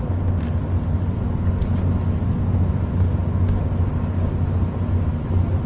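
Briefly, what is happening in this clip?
Steady low drone of distant engines.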